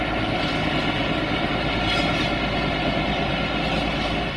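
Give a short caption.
A locomotive's machinery humming steadily, made of many even tones. It slowly grows louder.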